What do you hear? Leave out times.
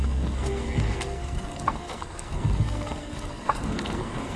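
Mountain bike riding over a rough dirt trail, with irregular knocks and rattles from the bike over bumps and wind rumbling on the microphone.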